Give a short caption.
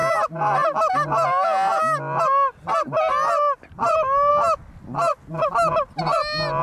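Canada goose honks and clucks, many rapid, overlapping calls going almost without a break.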